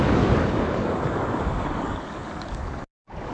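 Shallow Baltic sea water sloshing and waves washing around a wader, with wind noise on the microphone. The sound cuts out completely for a split second about three seconds in, then the water noise returns.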